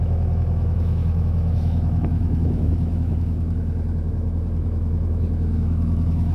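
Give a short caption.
Hamm 3205 smooth drum roller's diesel engine idling steadily, an even low drone.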